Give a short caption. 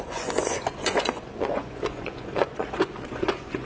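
Close-miked wet eating sounds.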